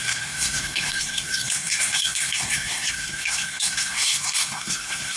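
Close-miked chewing and mouth sounds of a person eating: irregular short clicks and smacks, several a second.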